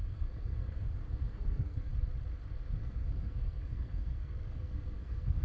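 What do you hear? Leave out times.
Wind buffeting the microphone: an uneven low rumble that swells and dips throughout.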